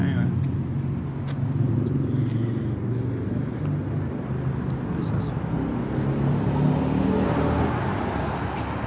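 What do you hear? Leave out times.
Road traffic on a busy road nearby.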